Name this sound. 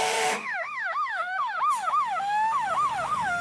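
siren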